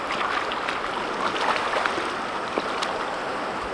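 Turbulent, foamy river current below a power-plant outflow, rushing steadily, with a brief louder rush right at the start and a few faint ticks.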